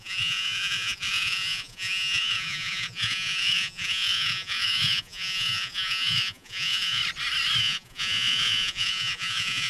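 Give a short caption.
Electric motor and gear whine of a small Losi Trail Trekker RC rock crawler, cutting in and out in short bursts as the throttle is worked over loose dirt.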